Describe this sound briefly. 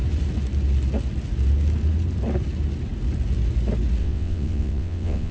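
Steady low road and tyre rumble heard inside a car driving on a wet freeway.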